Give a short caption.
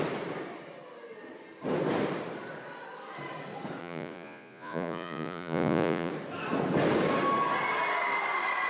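Wrestlers' bodies landing on the wrestling ring mat with heavy thuds, echoing in a large hall.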